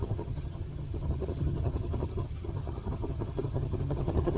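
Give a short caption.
A pen drawing on paper in quick, faint scratchy strokes, close to the microphone.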